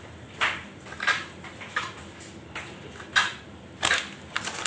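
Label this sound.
knife cutting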